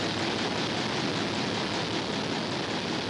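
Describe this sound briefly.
Steady machinery noise of the kind heard in a ship's engine room: an even hiss and rumble at a constant level, with no distinct strokes or tones.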